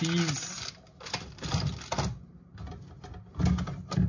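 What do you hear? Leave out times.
Groceries being handled and put into a fridge: irregular knocks and clatters of jars and packages being set down, with rustling packaging in between.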